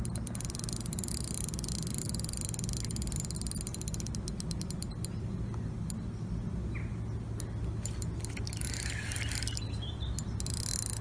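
Fishing reel ticking in several short, rapid runs while a hooked carp is being played, over a steady low hum.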